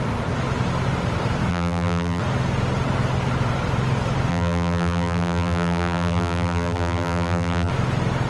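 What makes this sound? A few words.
rain and stream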